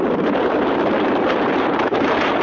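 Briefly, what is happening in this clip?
Strong wind screeching across the microphone: a loud, steady rush of wind noise that never lets up.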